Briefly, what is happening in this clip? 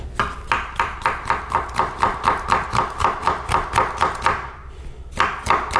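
A ZDP-189 bunka kitchen knife slicing a red bell pepper into strips on a wooden cutting board.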